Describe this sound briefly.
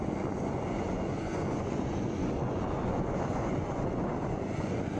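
Krone BiG X 1100 self-propelled forage harvester running under load as it chops maize and blows it into a truck alongside: a loud, steady mechanical drone from its V12 engine and chopping drum.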